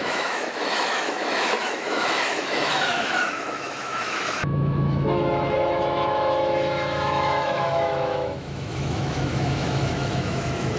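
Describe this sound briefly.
Diesel locomotive horns sounding for grade crossings over the running noise of passing trains and clattering wheels. The first train blows long, long, short, long. A later horn drops in pitch as the locomotive passes.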